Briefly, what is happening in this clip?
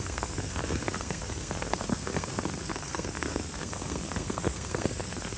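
Steady rain falling, with many small drop hits over an even hiss.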